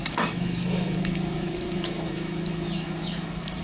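Firewood crackling under a wok, with scattered sharp pops and one loud crack about half a second in, over a steady low hum.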